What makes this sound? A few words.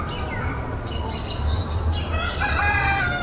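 rooster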